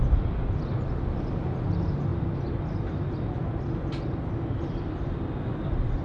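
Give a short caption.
Distant jet airliner landing and rolling out on the runway: a steady rumbling roar.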